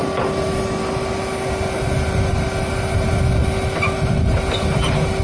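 Electric suction fan running steadily with a constant hum, pulling a vacuum through a wood gasifier reactor to draw air through it as the reactor heats up. An uneven low rumble runs underneath, with a couple of faint clicks.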